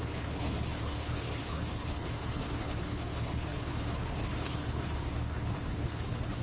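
Steady machine hum with a hiss over it, even in level throughout, and one faint click about four and a half seconds in.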